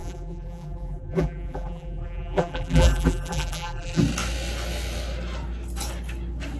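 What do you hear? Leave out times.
Scattered knocks, bumps and clacks as clothes on hangers are taken out of a wardrobe and gathered up.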